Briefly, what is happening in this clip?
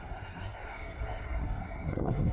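Yoro Railway 7700-series electric train standing at the platform, its onboard equipment giving a steady hum under a low rumble, with irregular knocks and thuds.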